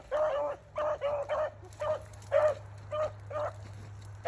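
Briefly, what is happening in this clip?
Beagle hound giving tongue on a rabbit's scent line.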